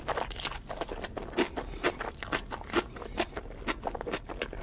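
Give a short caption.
Close-miked eating of spicy noodles: a constant patter of wet mouth clicks from slurping and chewing noodles, with wooden chopsticks scraping and tapping on a wooden board as the leftover noodles are gathered up.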